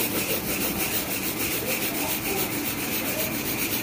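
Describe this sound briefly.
Pencil lead scratching on paper as it is driven round and round in quick continuous loops, drawing a tight spiral: a steady, rhythmically pulsing scratching.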